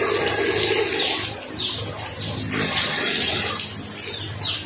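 Outdoor ambience among trees: a steady high-pitched insect drone with a few short, falling bird calls over it.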